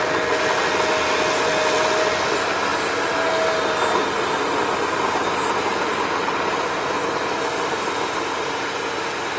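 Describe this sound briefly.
Crawler tractor's engine running steadily, with a continuous whine over the engine noise.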